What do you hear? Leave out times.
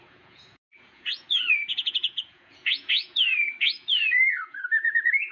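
White-rumped shama (murai batu) singing.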